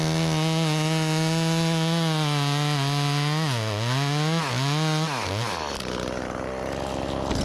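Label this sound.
chainsaw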